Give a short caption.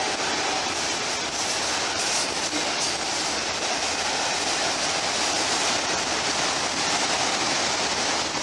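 Enclosed autorack freight cars rolling past on the rails, a steady rumble and rattle of steel wheels and car bodies.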